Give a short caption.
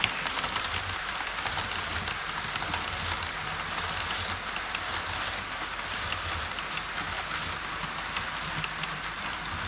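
HO-scale model train running on KATO Unitrack, its wheels clicking rapidly over the rail joints.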